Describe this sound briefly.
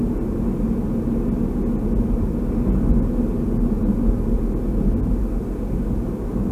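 Steady low rumble of tyre, road and engine noise inside a moving car's cabin, picked up by a dash cam's built-in microphone.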